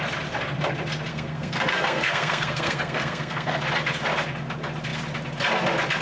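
Excavator engine and swing hydraulics running, heard from inside the cab as the loaded bucket swings over the plant's feed hopper: a steady engine hum under a continuous gritty crunching and rattling from the running trommel scrubbers tumbling ore. The crunching swells louder about two seconds in and again near the end.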